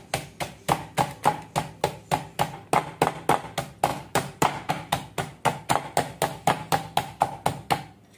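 Metal meat mallet pounding chicken pieces through a plastic bag on a wooden chopping board: steady strikes about four a second, flattening the meat so the marinade can soak in. The pounding stops about seven and a half seconds in.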